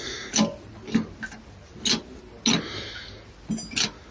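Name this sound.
hydraulic jack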